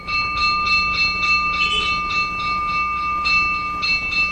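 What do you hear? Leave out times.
Altar bell rung continuously during the blessing with the monstrance at Benediction, a steady high ringing of rapid, even strokes that marks the blessing with the Blessed Sacrament.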